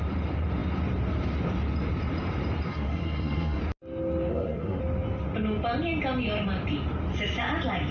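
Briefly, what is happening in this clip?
A passenger train running at speed, heard from inside the coach.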